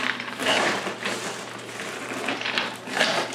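Plastic bags of loose brass .45 ACP cartridges rustling and clinking in irregular bursts as they are pulled out of a PVC pipe and set down on a table.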